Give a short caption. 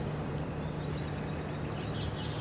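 Small birds calling outdoors.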